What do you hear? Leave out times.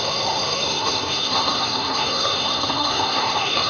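Homemade stepper-motor turntable with 3D-printed reduction gears turning a record at 33 rpm, its needle on the record: a steady ratcheting, grinding whir from the motor and gears over a constant low hum. This vibration from the direct gear drive swamps the record's own sound.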